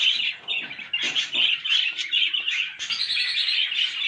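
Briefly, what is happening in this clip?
Caged pet birds chirping and twittering continuously, many short high calls overlapping.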